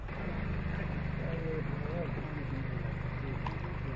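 A steady low hum, with faint distant voices rising and falling over it in the middle.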